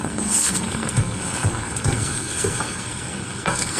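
Wooden spatula stirring and scraping chunks of bottle gourd and red lentils in a pan, with irregular scrapes and light knocks against the pan over a faint sizzle, as the gourd and dal are sautéed together.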